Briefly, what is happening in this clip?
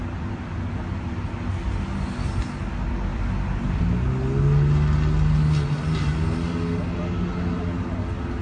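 Motor vehicle engine running.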